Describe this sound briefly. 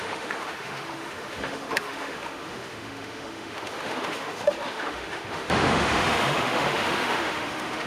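Sea waves washing and breaking over shoreline rocks, with wind buffeting the microphone.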